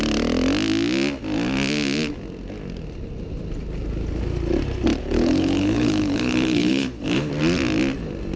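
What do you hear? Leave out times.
Dirt bike engine revving up and falling back again and again as it is ridden hard around a motocross track, with short knocks and rattles from the bike over bumps.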